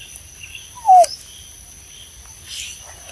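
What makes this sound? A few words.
monkey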